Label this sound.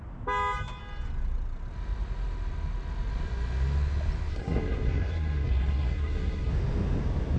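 car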